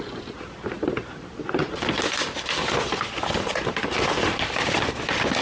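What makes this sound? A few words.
package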